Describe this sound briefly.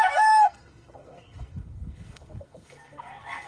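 Gamefowl roosters crowing one after another, about eight crows from several birds around the yard. The first crow is much closer and louder than the rest.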